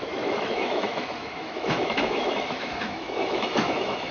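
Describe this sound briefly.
JR Freight container train's flat wagons passing close by at speed, their wheels clacking over the rail joints in a steady repeating rhythm.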